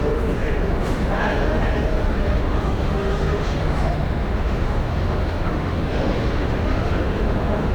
Alexanderplatz, Berlin - drummer, station ambience
a man improvising on empty plastic buckets, in front of the Alexanderplatz station entrance
(Sony PCM D50, Primo EM172)
24 May 2017, ~21:00